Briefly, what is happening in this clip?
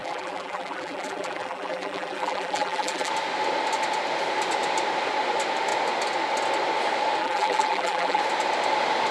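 JR Shikoku 2000-series diesel express railcar running through a tunnel, heard from inside the front car: a steady mix of engine and wheel-on-rail noise with a few steady whining tones.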